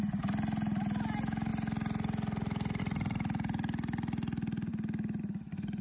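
1970 MTD SS400 mini bike's 3 hp Briggs & Stratton single-cylinder engine running steadily as the bike is ridden. It drops in loudness about five and a half seconds in as the bike moves off.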